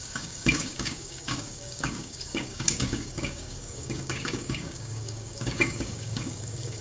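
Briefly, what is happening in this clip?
Popcorn kernels popping in an electric hot pot under a glass lid.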